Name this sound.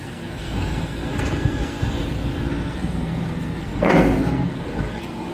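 excavator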